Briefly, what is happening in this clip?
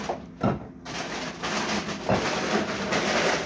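Paper cutouts rustling and scraping as fingers slide them over a tabletop: a run of irregular soft scrapes and rustles.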